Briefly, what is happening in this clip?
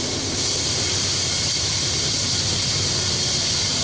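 Nathan K5HL five-chime air horn on a CSX ET44AH locomotive sounding for a grade crossing in three long blasts.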